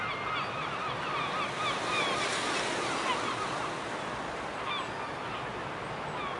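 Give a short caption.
A flock of birds calling.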